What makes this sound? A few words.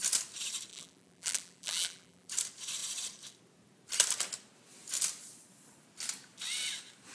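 robot motor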